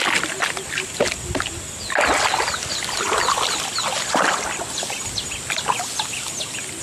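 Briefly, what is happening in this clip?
Shallow pond water splashing and sloshing in irregular bursts as a person wades and lowers things into it.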